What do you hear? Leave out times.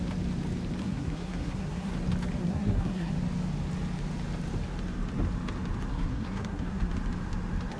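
Rain striking a car over steady engine and road noise.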